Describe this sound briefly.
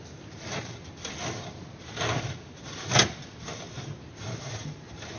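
Gloved hands rubbing dry Siberian motherwort seed heads across a wire-mesh seed screen in a wooden frame, threshing the seeds out of the pods.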